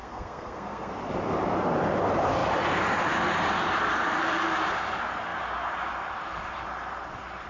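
A road vehicle passing close by: a rush of noise that swells up over a couple of seconds, holds, then slowly fades away.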